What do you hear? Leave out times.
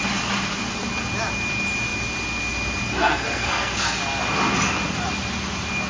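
A PET preform injection moulding line running.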